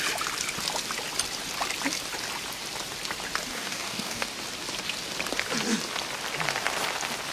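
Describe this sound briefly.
Steady heavy rain: a constant hiss with many separate drop splashes on stone and rubble.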